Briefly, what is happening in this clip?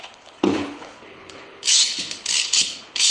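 Steel bar clamps being fitted and tightened on a stack of glued wooden rings: a few knocks.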